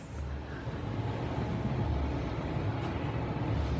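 Steady low rumble of room noise with a soft, deep pulse repeating about once a second.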